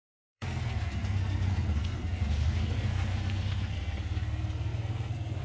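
An engine running steadily: a low, evenly pulsing rumble with hiss above it, cutting in suddenly out of silence about half a second in.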